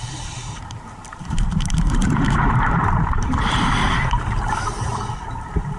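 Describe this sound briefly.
Scuba diver breathing through a regulator underwater.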